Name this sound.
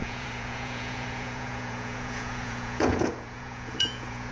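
impact wrench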